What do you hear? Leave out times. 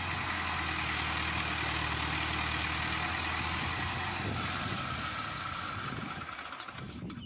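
Mahindra Arjun 555 tractor's diesel engine running loudly under load while the tractor is stuck in deep mud.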